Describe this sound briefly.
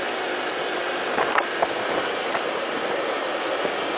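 Wind and road noise picked up by a handlebar-mounted camera on a Honda PCX (KF30) scooter riding at expressway speed: a steady rushing hiss with no clear engine note.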